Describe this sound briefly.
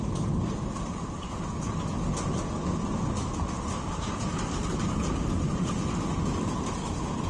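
Steady rain.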